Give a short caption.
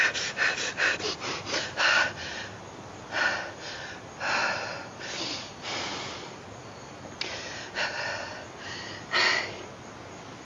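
A woman's pained gasps and sharp breaths.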